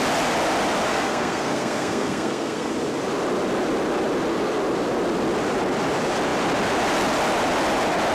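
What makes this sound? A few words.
surf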